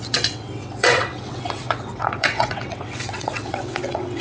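A dog eating from a stainless steel bowl: irregular clinks and knocks as its muzzle and the food hit the metal, one near the end ringing briefly.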